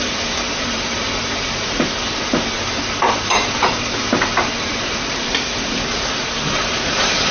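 Chopped tomatoes and onions sizzling steadily in a stainless steel frying pan, with a scatter of sharp clicks in the middle. A spatula starts stirring the mixture near the end.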